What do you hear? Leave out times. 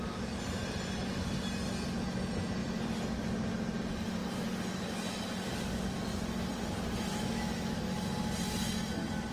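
Freight train rolling by, with steady wheel and car rumble and some faint wheel squeal.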